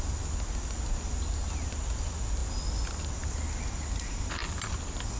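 Low, uneven rumble of wind on the microphone, with a few faint light clicks about three and a half to four and a half seconds in.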